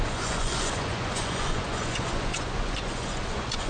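Wood campfire crackling, with a few sharp pops scattered through, over a steady rush of wind.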